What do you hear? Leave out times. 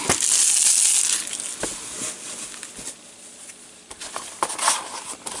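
Plastic shrink wrap and a cardboard trading-card box being torn and crinkled open.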